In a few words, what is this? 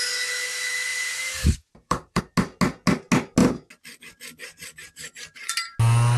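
power tools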